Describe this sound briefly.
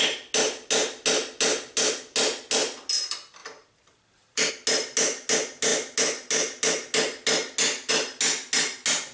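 Hammer striking a punch to drive a steel steering-head bearing race out of a motorcycle frame's head tube.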